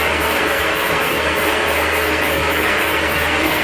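Steady hiss with a faint low hum and no distinct events: room tone.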